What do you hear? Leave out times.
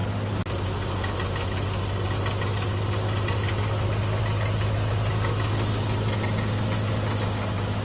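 Vikalp solar-powered thresher running, its drum stripping grain from the stalks with a dense, steady rattle over a constant low motor hum.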